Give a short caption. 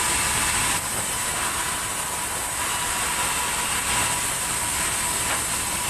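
Sawmill vertical band saw running and cutting through a large log: a steady mechanical run with a strong high hiss of the blade in the wood and a thin steady whine.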